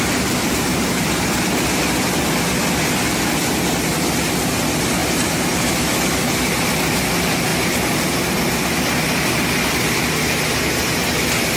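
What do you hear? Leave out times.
Corn cob meal processing machinery running: a steady, loud mechanical drone with a constant low hum.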